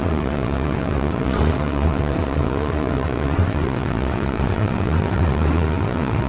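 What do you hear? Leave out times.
Inside an MTR M-train rolling slowly alongside a station platform: a steady low rumble of wheels and running gear with faint steady whine tones, easing off as the train comes to a stop.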